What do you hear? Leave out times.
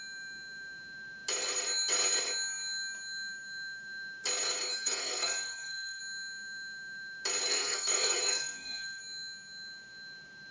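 Bell of a GPO 746 rotary-dial telephone ringing in the British double-ring cadence.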